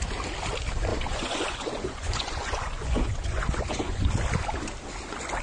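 Wind buffeting the microphone, under frequent small clicks and rustles from rigging a windsurf sail by hand: the downhaul rope being pulled through the fittings at the mast foot and the sail cloth moved about.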